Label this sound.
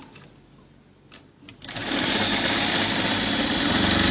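sewing machine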